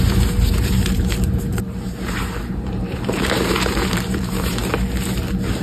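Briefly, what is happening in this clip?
Hands crushing and crumbling reformed gym chalk into loose powder: faint, soft crunches and powdery rustling, with an occasional louder crunch.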